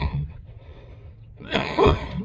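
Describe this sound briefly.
A person coughing hard right after a deep hit from a vape mod.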